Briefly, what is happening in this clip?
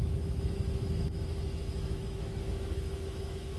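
Helicopter in flight heard from inside the cabin: a steady low drone of engine and rotor with a steady whine above it.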